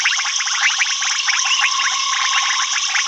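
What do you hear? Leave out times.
Dense, steady night chorus of frogs and insects: a mass of rapid clicking and trilling calls.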